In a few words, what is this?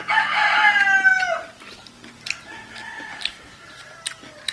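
rooster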